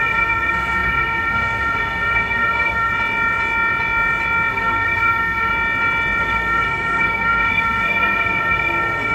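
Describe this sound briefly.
Railway level crossing warning bells ringing steadily, their bell-like tones held without a break, over a low rumble.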